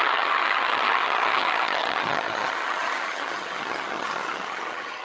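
Two CFM56-5B turbofan engines of an Airbus A320-214 at takeoff power as the jet climbs away: a steady rushing jet noise that slowly fades over the last few seconds.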